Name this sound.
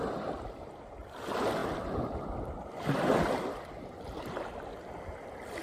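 ocean waves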